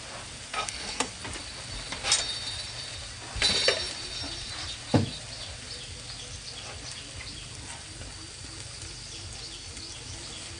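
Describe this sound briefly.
A metal ladle scrapes a pot and clinks against ceramic bowls as porridge is served out, with ceramic bowls knocked down onto a wooden table. The clinks and knocks come scattered, some of them ringing briefly, over a steady faint hiss.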